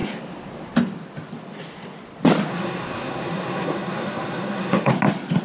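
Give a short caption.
The promo video's soundtrack is not heard. Instead there are a few short, sharp knocks and taps in a quiet room.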